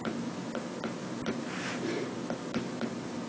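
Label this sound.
stylus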